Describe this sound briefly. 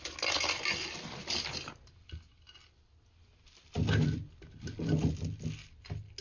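A textured silicone roasting mat peeled away from an ice lantern.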